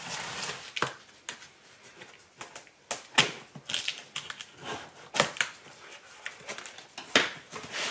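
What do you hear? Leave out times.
A cardboard parcel being opened by hand.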